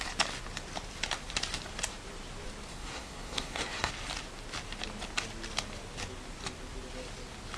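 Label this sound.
paper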